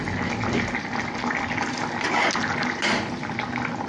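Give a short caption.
Curry chicken neck and butter beans simmering in a pot, bubbling steadily, with a few sharp clinks of a utensil against the pot.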